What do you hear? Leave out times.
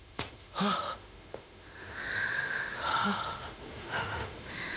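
Several short gasps and cries of shock from people reacting to a bloodied body, in separate bursts.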